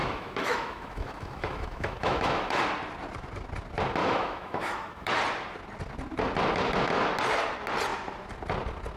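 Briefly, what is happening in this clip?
Chef's knife chopping red onion on a plastic cutting board.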